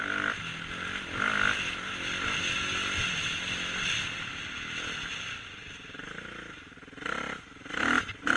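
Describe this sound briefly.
Dirt bike engine running under way on a trail, its pitch rising and falling with the throttle.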